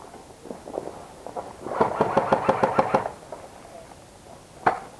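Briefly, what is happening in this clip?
Airsoft rifle fire.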